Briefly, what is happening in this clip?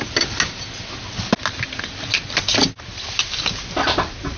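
Scattered sharp clicks and clinks, about eight of them, from a tool and plastic trim as hands work at the gear lever's rubber boot and console trim in a Nissan S15, over a faint steady low hum.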